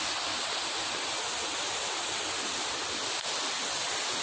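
Steady, even rushing of heavy rain and running floodwater.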